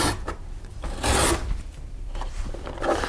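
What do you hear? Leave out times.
Cardboard shipping box being torn open by hand.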